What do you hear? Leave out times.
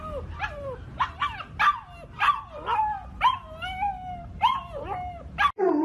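About a dozen short dog yips that slide up and down in pitch.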